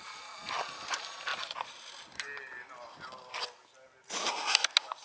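Indistinct voices of people talking, too faint or distant to make out words, over a faint steady hiss. A short loud burst of noise comes about four seconds in.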